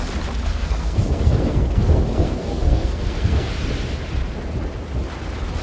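Deep rumbling of the Soufrière Hills volcano's unstable lava dome, swelling about a second in and easing off toward the end.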